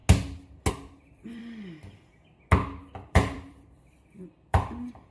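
Knife chopping raw stew pork on a cutting board: six sharp chops, coming in three quick pairs.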